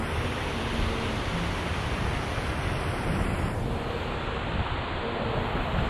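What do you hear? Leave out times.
Steady rush of river water spilling over a concrete weir, with wind buffeting the microphone.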